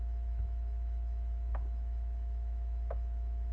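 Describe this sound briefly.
Steady, loud low electrical mains hum with two faint steady whine tones above it. About ten light clicks at irregular intervals come from the device being used to handwrite on the on-screen slide.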